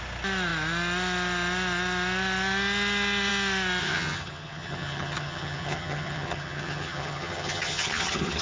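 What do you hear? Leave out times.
Stihl chainsaw cutting into a dead, rotted tree trunk.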